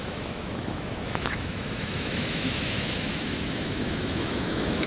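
Surf breaking and washing up a sand beach: a steady rush of waves, with two faint clicks, one about one and a half seconds in and one near the end.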